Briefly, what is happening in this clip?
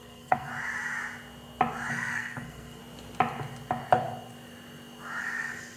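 Sharp knocks of a wooden rolling pin and hands against a wooden pastry board as dough is rolled up, about five of them, each one brief.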